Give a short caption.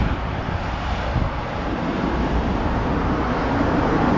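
Road traffic on a narrow town street.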